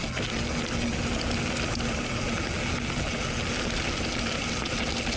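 Steady low rumble and wind noise on the action-camera microphone of a mountain bike in motion, with scattered small clicks and rattles.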